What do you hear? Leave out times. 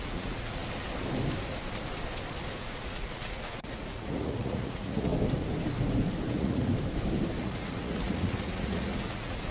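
Steady heavy rain falling.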